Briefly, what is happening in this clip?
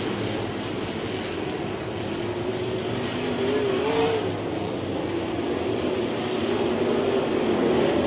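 Dirt modified race cars' engines running at speed, a continuous drone that rises and falls as the cars go through the turns and down the straight.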